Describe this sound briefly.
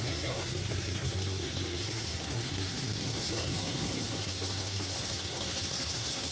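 Zündapp KS 750 sidecar motorcycle's flat-twin boxer engine idling steadily.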